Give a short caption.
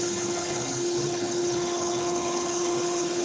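A stone-cutting machine running steadily with a constant whine over a hiss.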